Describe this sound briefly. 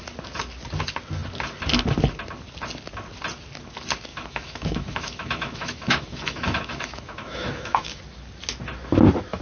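A screwdriver tightening a screw in the plastic throttle-handle clamp of a petrol strimmer: faint scattered clicks and scraping of the tool and plastic.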